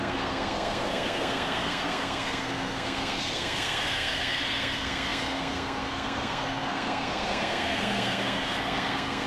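Outdoor site noise from a live camera feed: a steady engine hum with a low held tone, and a rushing noise that swells and fades about three and a half seconds in and again near the end, like a vehicle or aircraft passing at a distance.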